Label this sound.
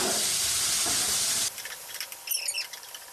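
frying pan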